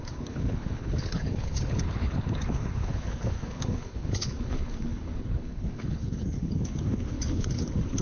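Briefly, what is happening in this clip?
Wind buffeting the microphone of a camera on a mountain bike riding fast down a dirt trail, over a steady rumble of tyres on the ground, with many sharp clicks and rattles scattered through it.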